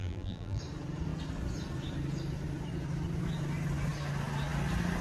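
A passing vehicle's engine hum that grows steadily louder, with small birds chirping over it in the first half.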